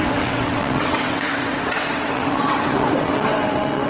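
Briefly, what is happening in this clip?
Ice hockey game sounds in a rink: skates scraping the ice and repeated sharp clacks of sticks and puck.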